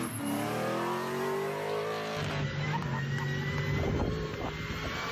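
Vehicle engine revving, its pitch rising and falling, with an abrupt change in the sound about two and a half seconds in.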